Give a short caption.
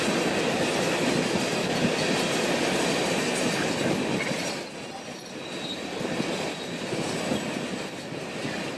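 Freight train cars rolling steadily past at close range: a continuous rumble and clatter of steel wheels on the rails, dipping briefly in loudness a few times as the cars go by.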